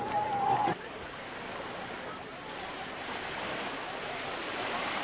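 A voice briefly, then from about a second in an even wash of small waves lapping the shore, with no voices over it.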